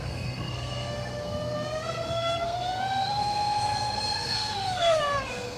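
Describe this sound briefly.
Twin electric ducted fans of a Freewing Su-35S radio-controlled model jet whining steadily. The pitch dips slightly.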